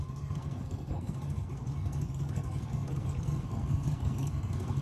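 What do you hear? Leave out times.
Sixth-generation Chevrolet Camaro's engine idling with a low, steady rumble that grows louder as the car creeps up toward the starting line.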